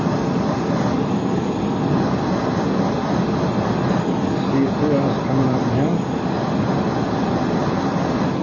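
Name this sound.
gas torch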